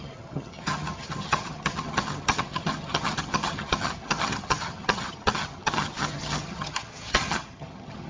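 Zucchini being julienned on a plastic mandoline slicer: quick rasping strokes, about four a second, that stop near the end.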